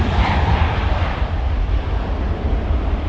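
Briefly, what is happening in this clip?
Jet aircraft engines running at high power.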